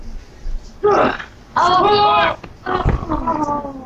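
Wordless roaring yells from a child during play wrestling: three loud cries, the last one sliding down in pitch, with a thump about three seconds in.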